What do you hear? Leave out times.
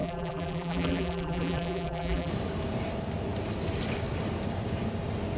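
Interior of a moving double-decker bus.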